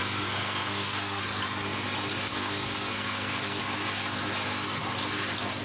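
Handheld shower head spraying water onto a small long-haired dog in a bathtub: a steady hiss of running water.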